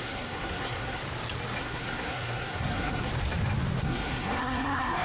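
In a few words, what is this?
cow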